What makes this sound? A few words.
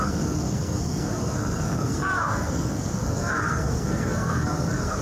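crow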